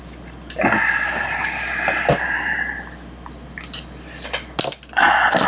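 Solder wire and hand tools being handled on a bench mat: rustling and scraping with a few sharp clicks, and a louder burst of rustling near the end.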